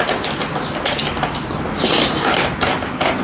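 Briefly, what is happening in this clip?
Socket ratchet clicking in short runs of quick ticks, a few times, as small bolts are loosened.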